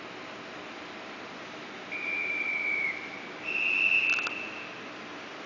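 Two blasts of a railway hand whistle, about a second each, the second higher and louder, giving the departure signal for the waiting electric train. A couple of sharp clicks fall during the second blast, over a steady station hum.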